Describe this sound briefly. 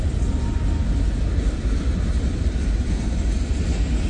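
Norfolk Southern 191 manifest freight train's cars, boxcars and gondolas, rolling past: a steady rumble of steel wheels on rail, with a few clicks.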